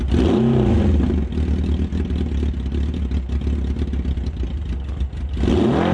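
Engine of a homemade 12-wheel amphibious ATV running steadily, revved up and back down twice: once about half a second in and again near the end.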